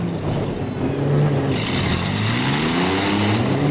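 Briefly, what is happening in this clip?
Demolition derby vans' engines revving up and down over and over as the drivers manoeuvre and ram, with tyres spinning in loose dirt.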